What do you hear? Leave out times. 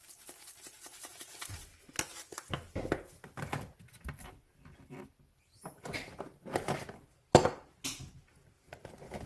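Kitchen handling sounds as seasoning is added to mashed avocado: light clicks, taps and rustles of spice containers and a bowl.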